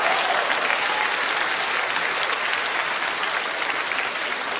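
Audience applauding: dense, steady clapping that is loudest at the start and slowly eases off.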